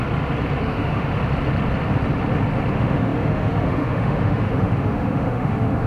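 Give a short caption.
Steady road and engine noise of a Toyota Mark X 250S being driven, heard from a camera mounted on the car, holding an even level with no change.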